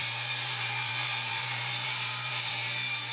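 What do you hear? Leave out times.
Table saw cutting plywood: a steady motor hum under the hiss of the blade going through the sheet.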